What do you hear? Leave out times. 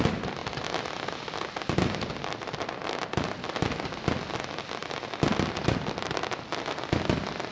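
Daytime fireworks display: a dense barrage of shell bursts and crackling stars.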